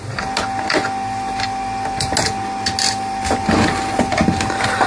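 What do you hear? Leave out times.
Scattered small clicks and taps of a screwdriver and the plastic housing of a Clatronic DB 3329 steam iron being handled during disassembly.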